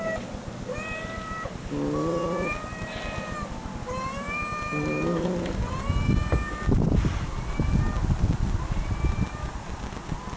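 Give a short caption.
Cat meows played back from an online video.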